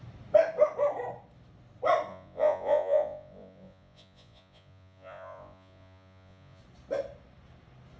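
A dog barking: a quick run of barks about half a second in, another run a second or so later, then a few single barks spaced out toward the end.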